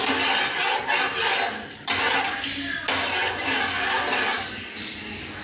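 A metal spoon stirring sugar into water in an aluminium saucepan, scraping and clinking against the pan's bottom and sides, with short breaks. The stirring stops about four and a half seconds in.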